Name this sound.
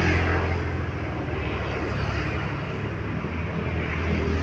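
engine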